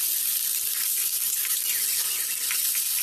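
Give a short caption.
Fish sizzling as it fries in oil in an iron kadai, with a metal spatula scraping the pan and turning the pieces in frequent sharp clicks.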